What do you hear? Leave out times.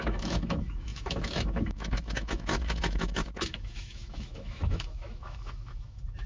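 Ratchet wrench with a T50 Torx bit working a car's seat belt anchor bolt: bursts of rapid, evenly spaced ratcheting clicks.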